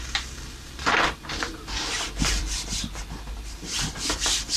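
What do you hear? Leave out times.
A bare palm rubbing and sweeping carbon-fibre-pattern vinyl wrap film flat over a motorcycle side panel, pressing out air bubbles: repeated short swishing strokes of skin on the film.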